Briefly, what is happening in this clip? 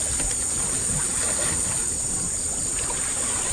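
Water sloshing and trickling as several people wade through a muddy pool, over a steady high-pitched hiss.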